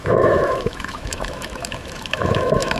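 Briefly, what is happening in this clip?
Underwater ambience while snorkeling: a faint steady hum with scattered sharp clicks.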